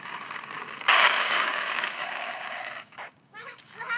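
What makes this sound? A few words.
drift trike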